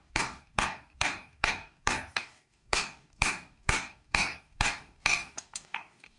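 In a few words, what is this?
hammer on anvil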